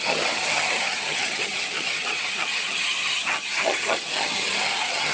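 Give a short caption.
High-pressure washer jet spraying water onto a car's bodywork: a steady loud hiss of spray that shifts slightly in tone as the jet moves across the wheel arch, door and bumper.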